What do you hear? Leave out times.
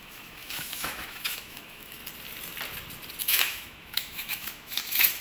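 Rustling and crinkling of foam net fruit sleeves and packaging as fruit is handled in gift boxes, in irregular bouts with a few sharp knocks of lids and trays being moved.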